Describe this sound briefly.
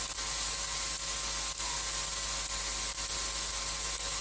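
Steady high-pitched hiss of a night insect chorus in the bush, with frequent short, sharp ticks throughout.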